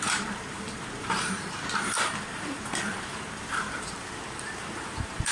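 Plastic toy train cars handled on a wooden tabletop: scattered light clicks and knocks, roughly one a second, with a sharper click near the end.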